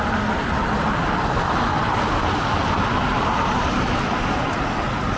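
Steady city street noise: a low rumble of traffic with a general hubbub.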